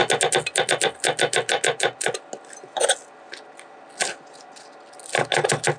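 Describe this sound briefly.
Chef's knife cutting vegetables on a cutting board.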